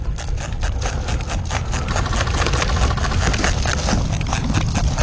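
Airsoft guns firing: a fast, irregular run of sharp clicks that goes on without a break.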